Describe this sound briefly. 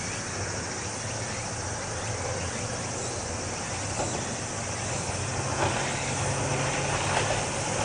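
Tsukutsukuboshi cicadas (Meimuna opalifera) singing in a steady high-pitched chorus.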